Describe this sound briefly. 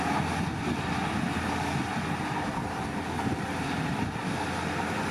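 Heavy diesel earthmoving machinery running steadily.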